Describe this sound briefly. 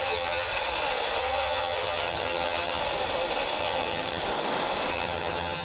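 Heavy conventional shark-fishing reel whining under load while a hooked shark is fought.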